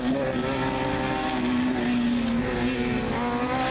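Race car engine running hard at high revs, one loud sustained note whose pitch sags slightly and climbs back a couple of times as the driver lifts and gets back on the throttle.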